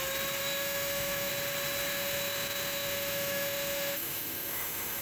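Small shop vac motor finishing its spin-up and then running steadily with a constant whine. It is drawing air through a 6-71 supercharger rotor to suck out loose metal chips.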